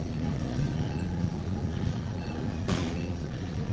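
Steady background hum of a gym room, with one brief click about three seconds in.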